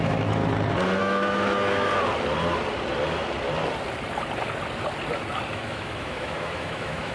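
An engine running steadily, which stops about half a second in. A fainter, steady rushing noise follows and drops in level.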